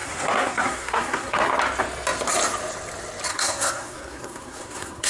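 A spoon stirring and scraping duck pieces in masala inside a pressure cooker, giving irregular scrapes over a steady sizzle of the hot masala and freshly added water.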